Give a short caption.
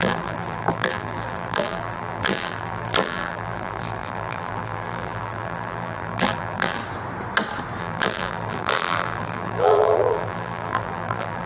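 Martinez M1 titanium framing hammer with a 15-ounce steel head driving nails into a weathered wooden beam.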